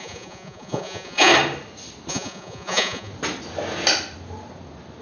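A series of short metal clicks and clanks, about eight, the loudest about one and a half seconds in, from parts being handled and fitted at a lathe's three-jaw chuck while the machine is stopped.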